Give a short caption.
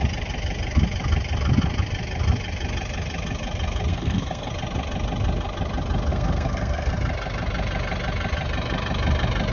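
Kubota tractor's diesel engine running steadily.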